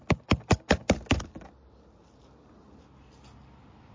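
A quick run of sharp taps, about five a second, stopping after about a second and a half, then only low background noise.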